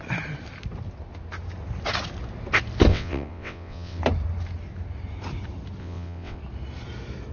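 Getting out of a car and walking to its rear door: scattered clicks, footsteps and handling noise, with one loud thump, a car door shutting, about two and a half seconds in, over a low steady hum.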